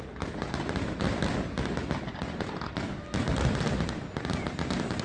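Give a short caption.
Fireworks display: aerial shells bursting with dense, rapid crackling and repeated booms.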